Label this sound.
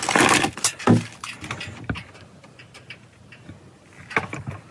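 pouring compost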